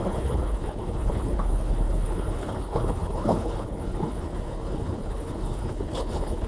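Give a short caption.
Car engine running at idle while the car creeps along at walking pace, heard from inside the cabin: a steady low rumble with a few scattered small clicks.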